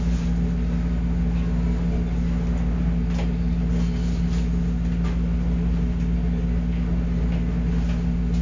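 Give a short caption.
Steady low hum of a window air conditioner.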